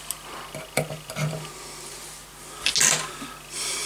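Small clicks and taps of tools being handled at a fly-tying bench, with one sharp, louder click about three seconds in.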